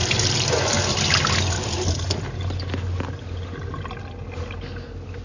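Water running from a tap and splashing onto a sheet of paper held under the stream, cut off a little over two seconds in.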